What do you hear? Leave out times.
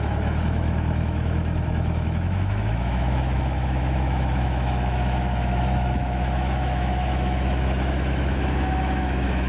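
Bobcat 753 skid steer's four-cylinder diesel engine running steadily.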